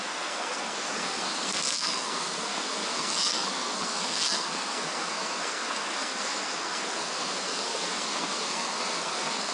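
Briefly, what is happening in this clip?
Small stream running over rocks in a riffle: a steady wash of moving water.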